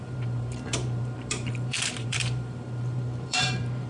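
A few light clicks and taps, then a louder crackling knock about three and a half seconds in, as floured cauliflower florets are shifted around on a parchment-lined baking sheet. A low steady hum runs underneath.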